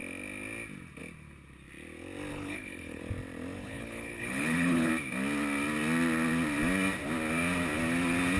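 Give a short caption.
Kawasaki KX250F four-stroke single-cylinder motocross engine heard from the rider's helmet as the bike rides a dirt track.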